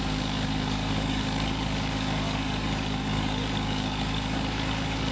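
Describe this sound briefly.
Antique tractor engine running steadily at a constant speed, driving a sawmill through a long flat belt from its belt pulley.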